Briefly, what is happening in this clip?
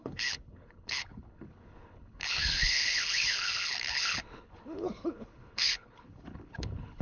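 Fishing reel drag running as a hooked fish takes line.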